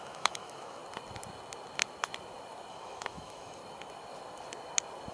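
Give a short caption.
Wood campfire crackling: irregular sharp pops over a steady hiss.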